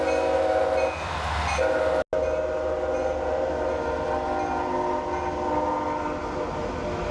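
Diesel freight locomotive's air horn sounding a held multi-note chord over the rumble of the passing train's engines and wheels. The sound cuts out for an instant about two seconds in, and the horn carries on more softly afterwards.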